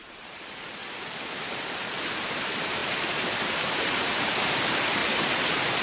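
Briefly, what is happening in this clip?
River rapids rushing.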